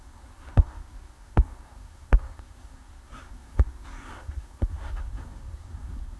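Fingertip taps on a smartphone touchscreen: about six sharp, separate clicks at uneven intervals, with faint room hiss between them.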